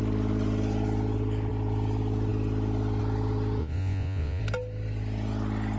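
John Deere 430 garden tractor's three-cylinder diesel engine running steadily close by, with a sharp click about four and a half seconds in.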